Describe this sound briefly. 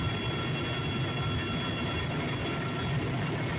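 Helicopter cabin noise in steady flight.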